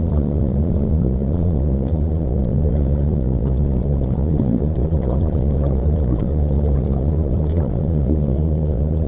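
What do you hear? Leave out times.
Steady low rumble of wind on the microphone aboard a bass boat on open water.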